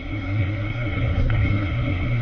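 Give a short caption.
Volvo L70 wheel loader's diesel engine heard from inside the cab, running under load with a deep steady drone while pushing snow.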